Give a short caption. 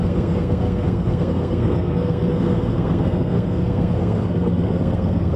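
Robinson R22 helicopter's piston engine and rotor running steadily in flight, heard from inside the cockpit: a loud, even drone of several held tones.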